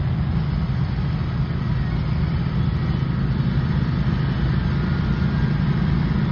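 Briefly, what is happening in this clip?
Stand-on zero-turn mower engine running steadily, a low, even hum with no revving.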